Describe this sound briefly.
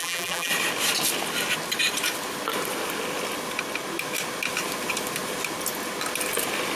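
Small plastic parts of a scale model car body being handled and fitted by hand: irregular light clicks, taps and rubbing of plastic on plastic.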